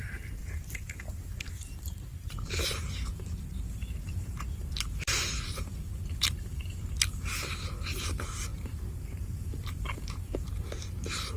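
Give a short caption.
A person biting and chewing pieces of a crisp fried sausage-and-egg pancake, with many short crunches and crackles throughout. A steady low rumble runs underneath.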